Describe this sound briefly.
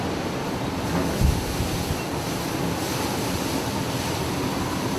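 Steady rumbling storm noise at sea: wind and waves together with a vessel's rumble.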